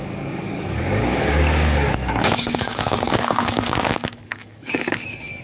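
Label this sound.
car tyre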